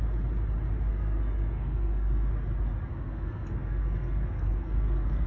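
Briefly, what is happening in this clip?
Steady low drone of a moving car heard inside its cabin: tyre and engine noise on the road, with small swells and dips in loudness.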